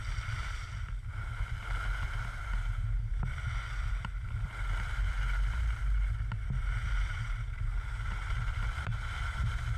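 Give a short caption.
Wind buffeting an action camera's microphone as a skier moves downhill, a steady low rumble, with the hiss and scrape of skis sliding on groomed snow.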